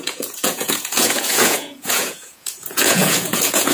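Box cutter slicing and scraping through plastic packing tape on a small cardboard box, with the cardboard rustling under the hands. Short scratchy strokes, a brief pause about two and a half seconds in, then louder continuous scraping from about three seconds.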